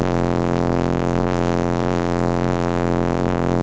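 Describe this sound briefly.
Ten 18-inch Sundown Audio Team NEO subwoofers, powered by a Dynamic Audio DA-7000.1 amplifier, playing one steady, very loud deep bass note heard inside the vehicle, with a dense stack of overtones above it.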